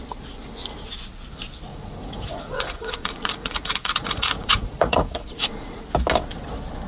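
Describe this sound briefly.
Small plastic clicks and taps of a DJI Osmo Action 5 Pro camera and its mount pieces being handled, a mount pulled off and the parts set down on a silicone work mat.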